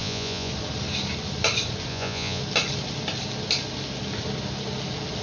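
Chopped vegetables sizzling in a hot frying pan while a spatula stirs them. The spatula scrapes and knocks against the pan about five times in the middle of the stretch.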